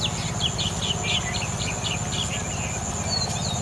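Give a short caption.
Outdoor countryside ambience: a steady high-pitched insect buzz with many quick bird chirps coming in bunches, over a low steady rumble.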